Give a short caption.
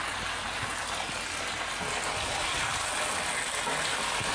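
Raw chicken pieces sizzling and crackling in hot oil in a nonstick wok on a medium-to-high flame.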